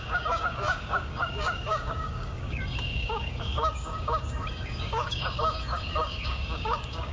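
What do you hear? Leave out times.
A flock of geese honking in runs of rapid short calls with brief pauses.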